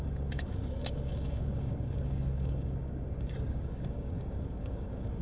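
Steady low hum of a car engine idling, with a few short clicks and cracks of crawfish shells being broken apart by hand.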